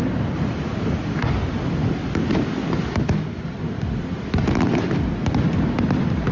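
Fireworks display bursting overhead: irregular bangs and crackles over a steady low rumble, densest about two-thirds of the way through.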